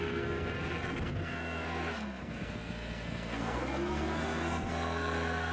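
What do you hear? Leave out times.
The diesel engine and drivetrain of a Hyundai R555W-7 wheeled excavator running steadily while its wheels turn off the ground.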